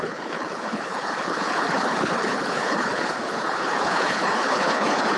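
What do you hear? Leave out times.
Ocean surf washing onto a beach: a steady rushing noise that swells and falls back several times as waves break.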